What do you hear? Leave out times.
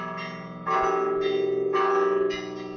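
Russian Orthodox church bells rung from a monastery belfry.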